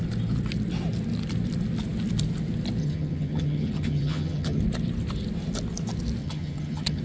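A dog eating from a bowl, mouth in the food: wet chewing and smacking with many irregular sharp clicks as its teeth and muzzle knock the bowl, over a steady low rumble.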